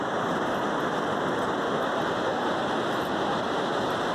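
Steady rush of ocean surf breaking on the beach, an even, unbroken wash of noise.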